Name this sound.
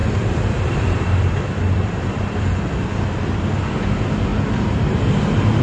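engine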